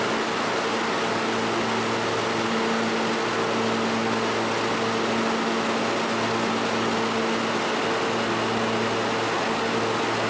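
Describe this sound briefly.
R160 subway car standing at a station platform, its onboard equipment giving a loud, steady hum over a wide station rush of noise.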